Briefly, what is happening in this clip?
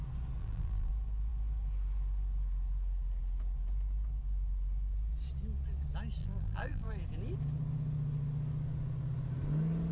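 1974 Dodge Challenger's V8 heard from inside the cabin while driving.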